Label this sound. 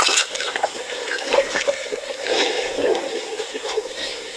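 water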